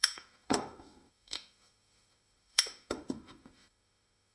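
Sharp metallic clicks and snaps of a hand tool being squeezed and released, in two clusters of two or three, each snap with a short ringing tail.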